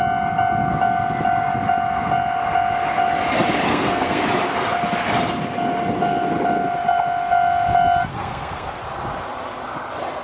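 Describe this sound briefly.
Level-crossing warning bell ringing steadily while electric trains pass with rumble and wheel clatter.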